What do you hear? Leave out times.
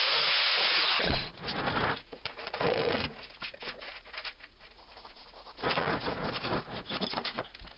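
Angle grinder stripping paint from the steel shell of a well-water pressure tank: a steady grinding rush over the motor's even tone.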